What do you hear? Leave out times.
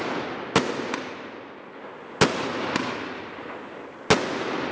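Hades Party 98-shot, 20 mm calibre firework cake firing.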